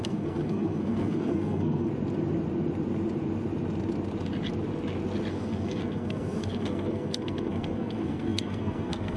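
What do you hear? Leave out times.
Car's road and engine noise heard inside the cabin while driving, with many light clicks and taps from the camera's hanging strap knocking as the car moves.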